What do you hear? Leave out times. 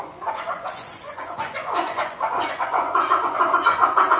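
Male chukar partridges calling.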